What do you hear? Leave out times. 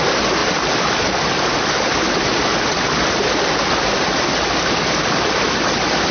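Stream water flowing steadily.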